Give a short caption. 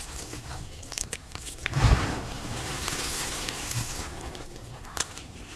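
Hands crushing and crumbling gym chalk reforms: powdery crunching and rustling.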